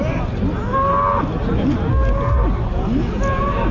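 Bull bellowing in short, repeated calls, about one a second.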